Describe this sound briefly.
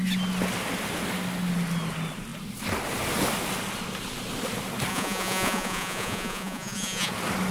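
Rough open-sea waves surging and breaking, with wind, rising and falling in swells. A low two-note tone.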